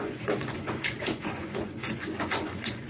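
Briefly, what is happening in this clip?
Close mouth sounds of a man eating spiced chicken leg pieces.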